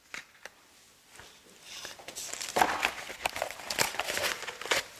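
A sheet of paper being unfolded and handled, crinkling and rustling with short sharp crackles; only a few faint clicks at first, then busier and louder from about halfway through.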